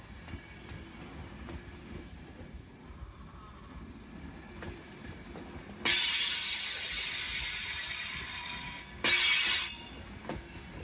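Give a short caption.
ÖBB Intercity passenger coaches rolling slowly past, with wheels rumbling and clicking over the rail joints and faint wheel squeals.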